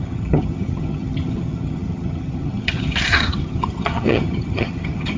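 Close-miked bite into a breaded chicken nugget dipped in cheese sauce, crunching loudly about three seconds in, followed by chewing with small crackly crunches.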